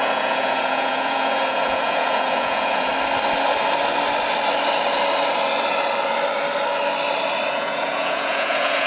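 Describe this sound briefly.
Steady whine of a radio-controlled scale Liebherr R970 excavator's hydraulic pump, its pitch rising and falling now and then as the boom and log grapple are worked.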